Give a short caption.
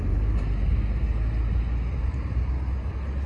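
Road traffic noise.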